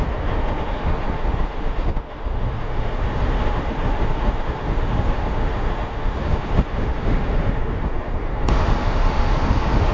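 Steady wind rush with engine and road noise from riding a motorcycle at speed. The high hiss brightens suddenly about nine seconds in.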